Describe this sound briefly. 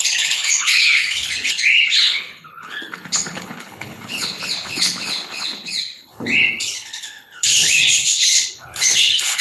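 Small caged pet parrots chirping and chattering without pause.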